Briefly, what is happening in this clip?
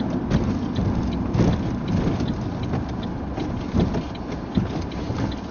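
Bus running along the road, heard from the driver's cab: a steady low engine and road rumble with scattered rattles and clicks.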